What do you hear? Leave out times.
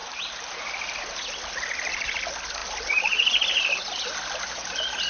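Nature ambience fading in: many short chirping and trilling animal calls over a soft, even hiss like trickling water, growing steadily louder.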